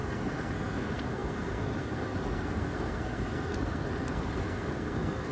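Steady low rushing noise, even throughout, with one faint click just after the start.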